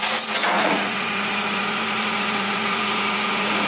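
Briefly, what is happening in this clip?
Flatbed tow truck running with a steady engine hum while a car is loaded onto its bed.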